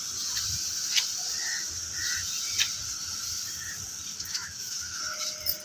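Hand spray bottle squirting a neem oil and shampoo solution onto plant leaves in several short, sharp bursts, over a steady high hiss.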